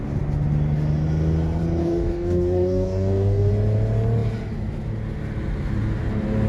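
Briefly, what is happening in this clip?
BMW 335i's N54 twin-turbo inline-six under hard acceleration on track. It rises in pitch through each gear and drops back at several upshifts.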